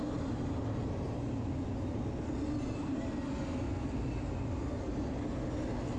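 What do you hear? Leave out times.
CSX double-stack intermodal freight train passing close at speed: loud, steady rolling noise of container cars on the rails, with a constant low hum.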